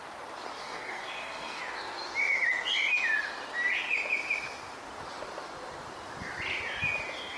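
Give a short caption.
Woodland songbirds singing.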